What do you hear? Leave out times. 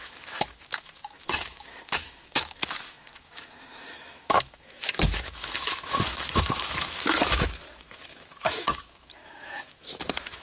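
Machete chopping into a dead tree trunk.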